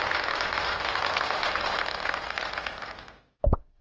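A dense crackling, clattering noise that fades away about three seconds in, followed by a short pitched blip near the end.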